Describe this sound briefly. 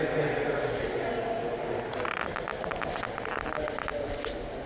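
Indistinct chatter of several people echoing in a large gym hall.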